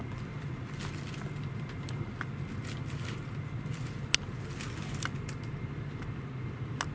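Scattered small clicks and taps from a corgi licking and nosing at a plastic bin lid lined with a bin bag, with one sharper click about four seconds in, over a low steady hum.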